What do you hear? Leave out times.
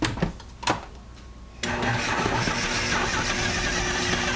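Three sharp clicks as the KitchenAid food processor's lid is fitted.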